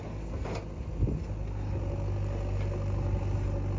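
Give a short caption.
JCB 3DX backhoe loader's diesel engine running under load with a steady low drone.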